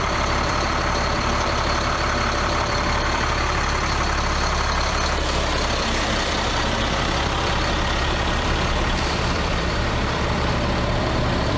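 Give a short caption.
Caterpillar C7 inline-six diesel engine of a Ford F750 medium-duty truck idling steadily.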